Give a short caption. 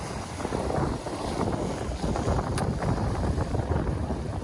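Sea waves washing and breaking over shoreline rocks, swelling and easing, with wind buffeting the microphone.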